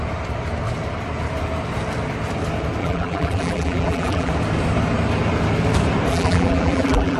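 John Deere 6250R tractor's six-cylinder diesel engine running steadily under load, pulling a seven-furrow Lemken reversible plough through hard soil, with light clicks and crackle from the plough and stubble. It grows louder as the tractor draws up alongside.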